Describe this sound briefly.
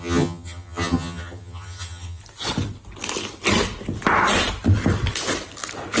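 Glossy slime being squished, stretched and folded by hands in a glass dish: an irregular run of sticky clicks and crackles, with a few brief pauses.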